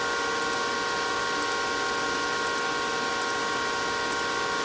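Cooling fans of AntMiner S9 Bitcoin ASIC miners running: a steady rush of air with a constant whine at several fixed pitches.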